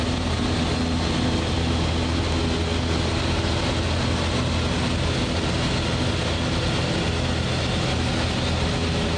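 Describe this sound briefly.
Single piston engine and propeller of a small high-wing light aircraft running steadily in level flight, heard from inside the cockpit as an unchanging loud hum with a strong low note.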